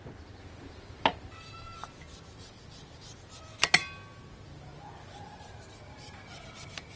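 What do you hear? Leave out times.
Tableware clinking: a few sharp knocks.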